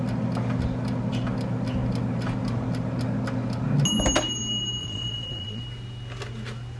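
Countertop oven's mechanical dial timer ticking at about four ticks a second over a steady low hum, then running out about four seconds in with a clunk and a bell ding that rings on and fades, signalling that the heating cycle is done.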